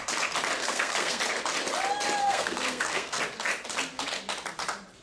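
Audience applauding: dense hand clapping that dies away about five seconds in, with one short call rising and falling in the middle.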